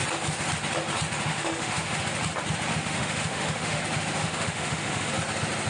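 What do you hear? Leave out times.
Engine-driven homemade bandsaw sawmill running steadily.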